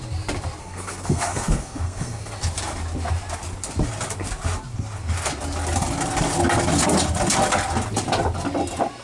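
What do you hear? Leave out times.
English Springer Spaniel puppies play-fighting, with low growling and whining mixed with scuffling and scattered sharp knocks and clicks throughout.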